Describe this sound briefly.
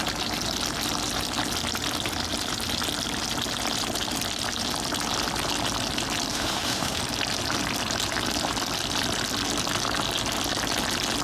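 Pinakbet simmering uncovered in a pan, its thick sauce bubbling steadily with many fine crackles and pops.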